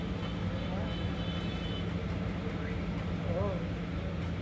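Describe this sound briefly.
Bus-stand street noise: a large bus engine idling nearby with a steady low hum, under traffic and people's voices.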